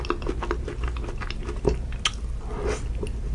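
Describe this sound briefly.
Close-miked chewing and crunching of a Good Humor chocolate eclair ice cream bar with a crumbly coating, a steady run of irregular crackles and crunches.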